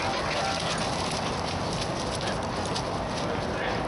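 Puppies playing on grass: faint scuffling and a brief soft whine in the first second, over a quiet, steady outdoor background.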